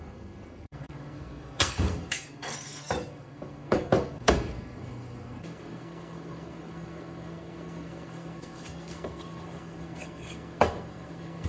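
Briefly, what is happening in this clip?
Heavy cleaver chopping through a large whole fish into steaks, each blow a sharp knock against the cutting board.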